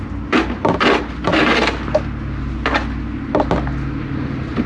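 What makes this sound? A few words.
snow shovel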